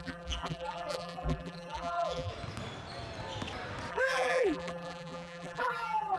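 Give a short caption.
Indoor basketball gym sound: a basketball bouncing on the hardwood court, with echoing background voices.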